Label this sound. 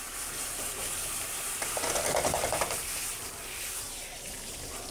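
hose sprayer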